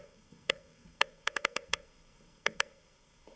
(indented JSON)
{
  "title": "Neufchâteau, Belgique - Abandoned slate quarry",
  "date": "2018-06-09 11:00:00",
  "description": "How to explain this sound ?! It's quite complicate.\nWe are in an underground slate quarry. It's a dead end tunnel.\nIn aim to extract the bad rocks, miners drill into the stone. They make a long drilling, diameter 3 cm, lenght 4 meters. At the end of the drilling, they put some explosive.\nHere, it's a drilling. As it was the end of the quarry (bankruptcy), they didn't explode the rocks. So, the long drilling remains, as this, since a century.\nInside the stone, there's a spring.\nWater is following a strange way inside the fracking.\nThis is the sound of the water inside the drilling.",
  "latitude": "49.84",
  "longitude": "5.41",
  "altitude": "414",
  "timezone": "Europe/Brussels"
}